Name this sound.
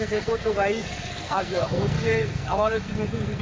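engine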